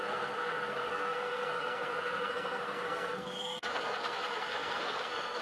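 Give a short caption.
Metal lathe running steadily with a held gear whine while turning down a steel axle bar.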